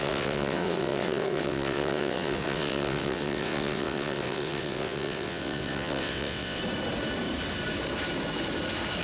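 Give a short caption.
Vintage Swiss electric locomotives, an Ae 3/6 and a Be 6/8 'Crocodile', hauling a train of old coaches slowly past.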